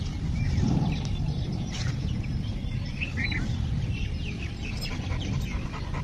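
Labrador retriever panting steadily, with birds chirping now and then in the background.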